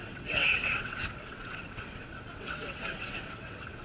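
Indistinct voices of a group of people talking, none of it clear words, with one louder voice about half a second in, over a steady outdoor background hiss.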